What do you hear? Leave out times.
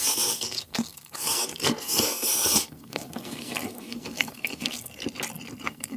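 Close-miked wet chewing and slurping of saucy rabokki (ramen noodles, rice cakes and sausage in a spicy cheese sauce), full of small irregular mouth clicks.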